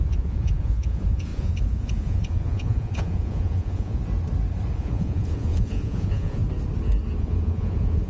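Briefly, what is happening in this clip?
Car driving through city streets, heard from inside the cabin: a steady low rumble of engine and tyre noise.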